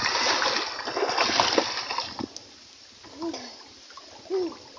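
Water splashing from children swimming and wading for about two and a half seconds, then three short voice calls about a second apart.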